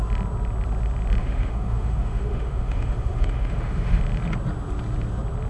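Seat Leon 1.9 TDI diesel driving slowly along a wet street, heard from inside the cabin: a steady low rumble of engine and tyre noise.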